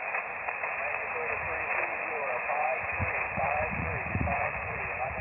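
Elecraft KX2 transceiver's speaker receiving a weak single-sideband voice signal on the 20-metre band: a steady, band-limited hiss with a faint, hard-to-follow voice under it. The hiss starts as soon as the transmit button is released. It is a weak contact, readable only at about a 3-3 signal report.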